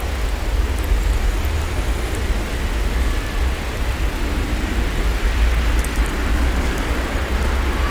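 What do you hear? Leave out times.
Wind buffeting the camera's microphone in a snowstorm: a steady low rumble under an even hiss, with a few faint ticks now and then.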